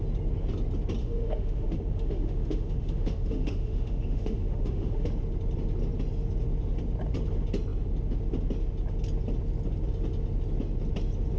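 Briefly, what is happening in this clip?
Excursion train rolling along the track: a steady, loud rumble with a constant low tone and scattered clicks from the wheels over the rails.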